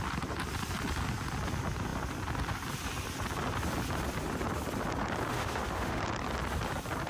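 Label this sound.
boat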